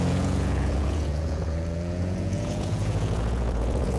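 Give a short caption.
A line of cars, among them a blue Subaru Impreza sedan, driving past one after another and accelerating away. The engine notes rise again and again as each car pulls off.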